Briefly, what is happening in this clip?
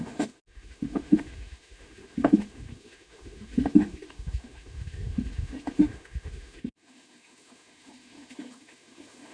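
Water splashing and sloshing in irregular bursts, with sharp knocks and clatters mixed in.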